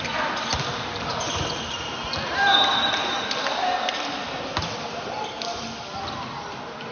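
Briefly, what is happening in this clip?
Indoor volleyball play in a large echoing hall.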